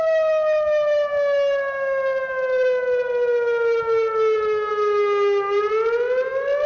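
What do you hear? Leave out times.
Outdoor emergency warning siren sounding a loud, slow wail in a monthly system test.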